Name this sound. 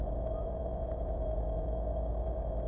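locomotive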